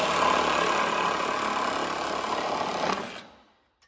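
Milwaukee compact cordless reciprocating saw with a fine-tooth blade cutting through a foam faux beam. It runs steadily, then stops and winds down about three and a half seconds in, followed by a light knock near the end.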